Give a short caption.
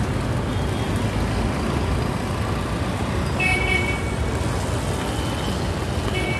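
Busy city street traffic on wet pavement.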